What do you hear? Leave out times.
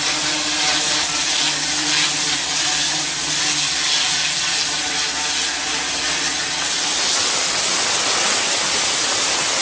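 High-pressure water jet hissing steadily, with a motor's steady hum underneath in stretches. The sound changes abruptly several times.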